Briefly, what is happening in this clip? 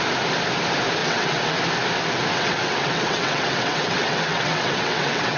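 Heavy tropical rain pouring down on a garden, a steady, dense hiss.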